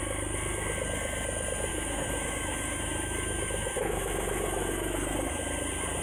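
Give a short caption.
A fishing boat's engine running steadily at low revs.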